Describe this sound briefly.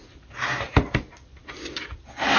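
A NOOK Tablet being handled, slid and turned over on a tabletop: a series of short, faint scraping and rubbing noises.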